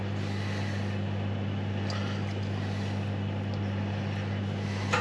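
Steady low hum from a running fan or motor, with a faint tap near the end.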